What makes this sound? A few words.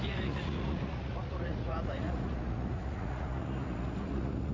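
vehicle horn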